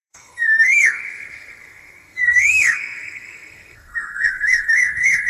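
Bird-like whistled calls: two separate calls that swoop up and back down, each trailing off in an echo, followed near the end by a fast warbling trill of about four notes a second.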